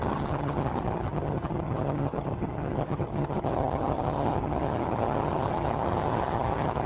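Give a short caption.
Late Model Stock race car's V8 engine heard from inside the car at racing speed.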